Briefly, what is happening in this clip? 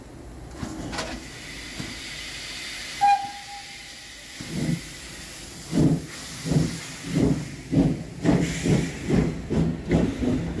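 Pt47 steam locomotive standing with steam hissing steadily.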